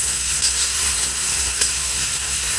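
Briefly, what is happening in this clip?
Soybean chunks, onion and spices frying in hot oil in a black kadai: a steady sizzle, with a metal spatula scraping and clicking against the pan as the masala is stirred.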